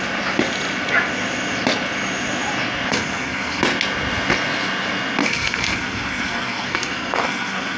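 Irregular sharp clicks and taps, about eight of them, from hands and beetles being moved among plastic and metal containers, over a steady background hiss.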